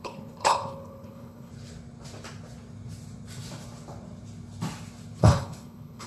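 Metal cookware clattering as it is handled: two sharp clanks, the first ringing briefly, with lighter knocks and clicks between them.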